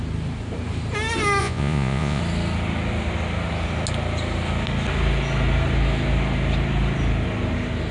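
Baby monkey, cold after its bath, gives one short, high, wavering cry about a second in. A steady low hum runs under it, with a couple of faint clicks later on.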